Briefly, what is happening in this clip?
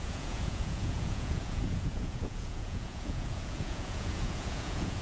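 River rapids running high: a steady rush of churning white water, with wind buffeting the microphone.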